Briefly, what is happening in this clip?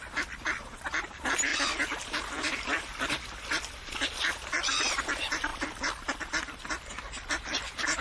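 A flock of ducks quacking: many short calls overlap without pause.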